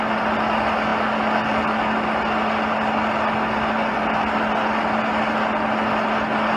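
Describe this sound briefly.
Handheld gas torch burning with a steady hiss, its flame held on a cast-iron stove leg to preheat the iron before welding.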